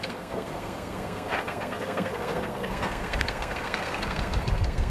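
Sailboat's inboard engine running steadily, with a deeper low rumble coming in about halfway through and a few light clicks.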